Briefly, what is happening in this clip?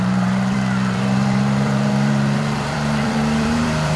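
A 1938 Planet narrow-gauge diesel locomotive's engine revs up and pulls away.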